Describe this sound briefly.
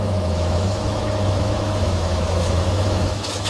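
A heavy diesel machine running steadily under load, with a deep engine hum and a constant whine.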